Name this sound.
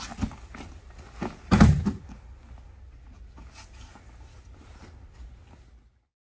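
body hitting mat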